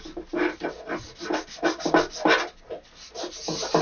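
Fine 600-grit sanding pad rubbed by hand over a molded plastic toy-kitchen piece in short back-and-forth strokes, about three a second, scuffing the surface so paint will hold without primer.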